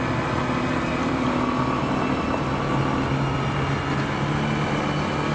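Honda ADV150 scooter's single-cylinder engine running steadily under way, with a steady rush of wind and road noise; the engine note edges up a little about halfway through.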